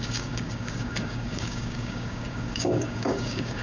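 Metal end cap of a Roosa Master diesel injection pump being worked loose by a gloved hand and pulled off the pump body: small clicks and rustling, then two sharp metal knocks about two and a half seconds in and a short scrape as the cap comes free.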